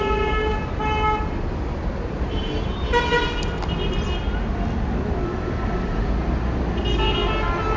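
Horns sounding in three spells of blasts, at the start, about three seconds in and about seven seconds in, over a steady low rumble.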